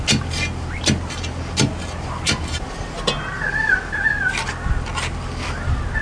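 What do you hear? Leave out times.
Steel digging bar stabbed into the soil of a post hole.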